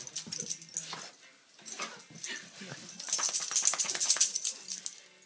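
A Rottweiler having a frenzied play fit, scuffling and lunging about, with a loud burst of rapid clicking and rustling from about two and a half to four and a half seconds in.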